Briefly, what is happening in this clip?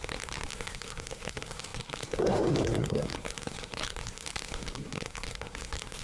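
Steam locomotive whistle.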